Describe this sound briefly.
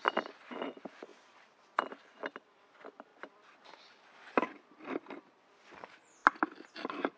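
Rocks knocking and scraping against each other as stones are lifted and set in place for a rock oven, a run of irregular clacks and grinding scrapes.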